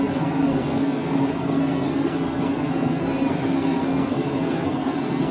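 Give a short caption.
Škoda 15Tr03/6 trolleybus under way, heard from inside the passenger cabin.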